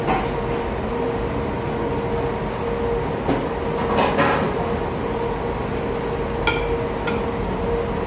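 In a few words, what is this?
cutlery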